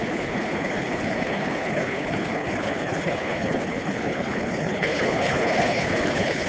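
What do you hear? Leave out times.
Fast mountain stream rushing over boulders in whitewater: a loud, steady rush of water.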